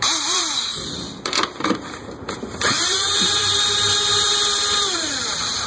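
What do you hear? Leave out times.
Small cordless power driver spinning an 8mm deep socket to run out bolts, in three bursts.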